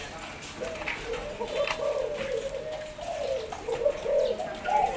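Thai-line spotted doves cooing: a run of low coo phrases one after another, with short pauses between them.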